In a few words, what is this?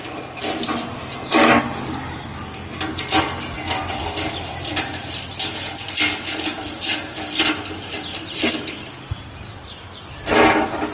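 sheet metal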